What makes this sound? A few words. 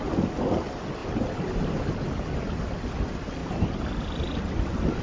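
thunderstorm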